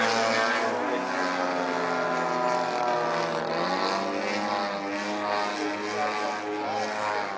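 Radio-controlled model airplane flying overhead, its motor and propeller running steadily, with the pitch shifting up and down a few times.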